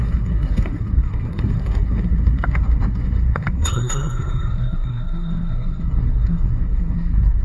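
A small metal bell struck once, about four seconds in. It rings out clearly and fades over a couple of seconds above a steady low rumble of the surroundings. Two brief high chirps come just before it.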